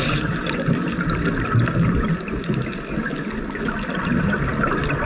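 Underwater sound of a scuba diver's breathing: bubbles from the regulator gurgling and rushing past the camera housing, louder at the start and again near the end, with a steady water hiss between.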